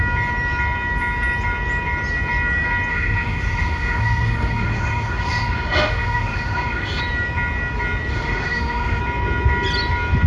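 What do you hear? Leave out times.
Level crossing warning alarm ringing steadily over a low rumble as an electric tram approaches.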